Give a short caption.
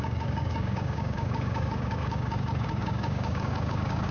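Two-stroke Vespa PX scooter engine running steadily.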